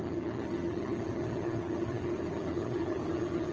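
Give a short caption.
Water at a rolling boil in a steamer pan under a wire rack, a steady rushing noise over a constant low hum.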